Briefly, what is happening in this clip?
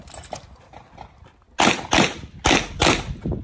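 Semi-automatic pistol fired rapidly at IPSC targets: about seventeen shots, mostly in quick pairs.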